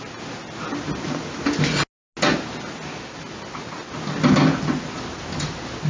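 Irregular knocks and bumps as black squirrels move about in clear plastic suction-cup feeders on a window pane. The loudest is a thump about four seconds in. The sound cuts out briefly near one and a half seconds in.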